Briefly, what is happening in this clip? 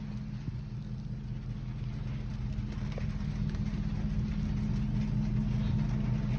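A pickup truck's engine idling with a steady low hum.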